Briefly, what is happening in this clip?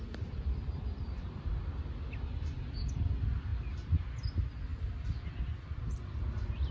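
Wind rumbling on the microphone, with scattered short bird chirps over it.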